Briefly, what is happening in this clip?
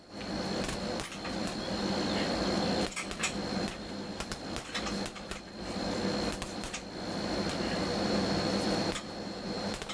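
Rapid gloved punches landing on an Everlast heavy bag.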